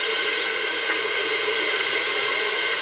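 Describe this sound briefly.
Radio receiver audio: steady static hiss with a faint wavering tone running through it, as from a weak signal.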